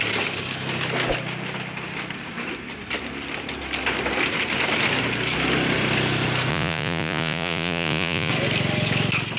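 Motor scooters riding off a ferry over a ramp of loose bamboo slats: the slats rattle and clatter irregularly under the wheels, over the low running of the scooters' small engines, which grows louder about three and a half seconds in.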